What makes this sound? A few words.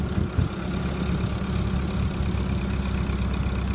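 forklift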